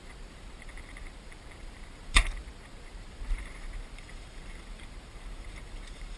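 Compound bow (Obsession Fusion 6) shot: one sharp snap of the string and limbs as the arrow is released, about two seconds in, followed by a fainter knock about a second later.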